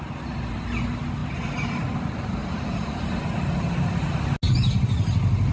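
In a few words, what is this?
birds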